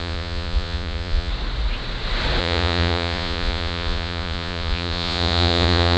科蹄澳, Nangan Township - Sound of the waves
Birdsong, Sound of the waves